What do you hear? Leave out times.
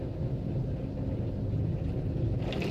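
PDQ SurfLine touchless car wash spraying water over a car, heard from inside the cabin.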